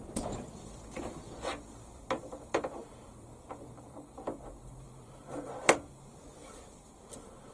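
Scattered light metal clicks and knocks as a shop-made pusher tool holder is handled and adjusted on a lathe's quick-change tool post, the loudest knock about five and a half seconds in.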